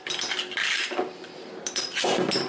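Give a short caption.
Metal Beyblade spinning tops battling in a plastic stadium: sharp metallic clacks as they strike each other and the walls, at irregular intervals and sometimes in quick runs, over the steady whir of the tops spinning.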